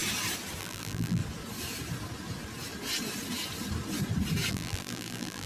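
Bare hands scooping and scraping dry sandy soil out of a small dug hole: irregular gritty scrapes and low soft thuds.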